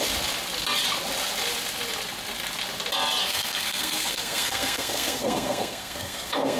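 Kangkung (water spinach) stir-frying in a metal wok: a steady sizzle, with a metal spatula scraping and knocking against the pan a few times, loudest near the end.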